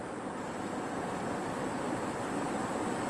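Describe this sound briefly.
Steady rushing of river water, an even noise without gusts.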